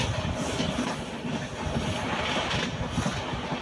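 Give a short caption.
A passenger train running at speed, heard from inside the coach by an open window: wheels clattering over the rails with rushing air.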